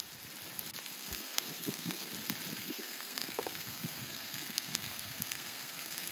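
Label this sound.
frying food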